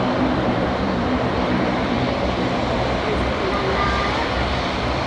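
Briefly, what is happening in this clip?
Airbus A320neo rolling out on a wet runway: steady jet engine noise with the hiss of spray, slowly fading.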